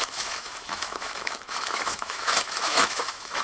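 Cardboard mailing box being forced open by hand, its taped flaps tearing and the cardboard crinkling and scraping in short, irregular rustles.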